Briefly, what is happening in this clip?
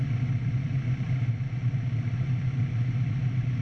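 Steady drone of a light aircraft's engine and propeller heard inside the cockpit on a night landing approach.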